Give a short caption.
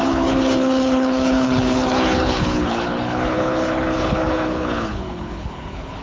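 Radio-controlled Seagull Extra 300 model aerobatic plane flying, its engine and propeller changing pitch, falling away and climbing again as it throttles and passes through manoeuvres.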